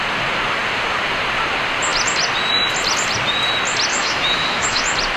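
Outdoor ambience with a steady hiss of background noise, and a small bird repeating a short high phrase of a few quick notes about once a second from about two seconds in.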